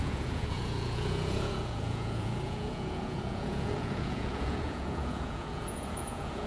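Yamaha Aerox 155 scooter's single-cylinder engine idling, a steady low rumble with no change in pitch.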